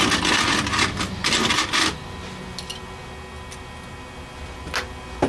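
A rapid clatter of small hard objects clicking against one another for about two and a half seconds, as when sewing notions are rummaged in a container. A single sharp click comes about four and a half seconds in.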